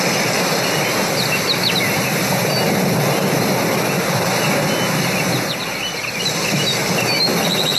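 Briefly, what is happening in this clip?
Ocean-voyage ambience soundscape.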